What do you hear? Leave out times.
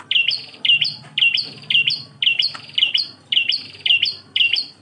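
Prenjak klawu singing.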